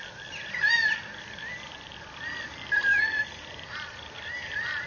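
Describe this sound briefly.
Birds calling.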